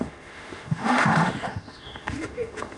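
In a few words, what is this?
horse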